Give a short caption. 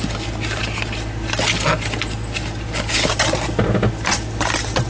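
Scattered light clicks, taps and rustling of someone rummaging through kitchen seasonings and packets.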